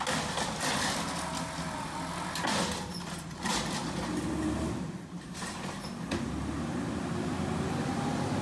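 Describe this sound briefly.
Amrep automated side-loader garbage truck driving off.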